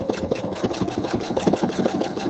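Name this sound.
sewing machine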